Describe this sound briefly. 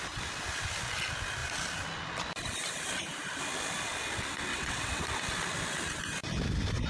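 Steel brick trowel tapping and scraping on bricks and mortar as bricks are laid and bedded: a scatter of sharp clicks and clinks.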